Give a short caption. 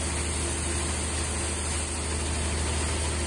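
Large band sawmill running steadily, its drive giving a loud, constant low hum.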